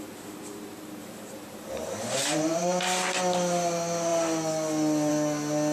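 A power saw cutting wood (railroad ties) starts up about one and a half seconds in. Its motor rises in pitch for about a second, then runs at a steady pitch. A few sharp clicks sound near the middle.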